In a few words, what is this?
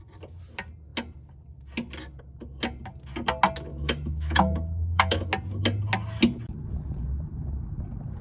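ratchet wrench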